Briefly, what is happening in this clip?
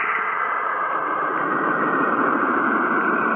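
Saturn's electromagnetic radio emissions converted into sound, played back from a recording.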